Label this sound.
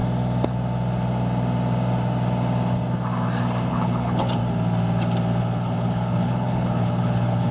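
mini excavator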